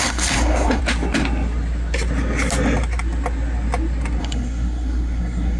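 Handling noise as a plastic access point is lifted from its packaging tray and protective bag and turned in the hand: scattered light clicks and rustles, most of them in the first second and a half, with one sharper click near the middle.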